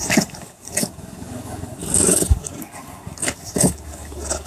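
Heavily pregnant Sphynx cat grooming herself, close to labor: a series of short, irregular wet licking sounds of her tongue on bare skin.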